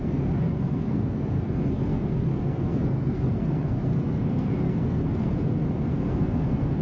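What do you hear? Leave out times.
Steady cabin noise of a Boeing 787-9 at cruise, heard inside the cabin from a window seat beside the wing: the even, low roar of its GE GEnx-1B engine and the airflow over the fuselage, unchanging throughout.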